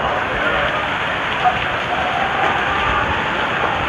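Heavy rain pouring down in a storm, a steady hiss of the downpour.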